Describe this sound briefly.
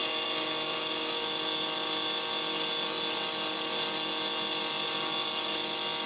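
IKA MF 10 micro fine grinder running, a steady high whine of many tones over a hiss.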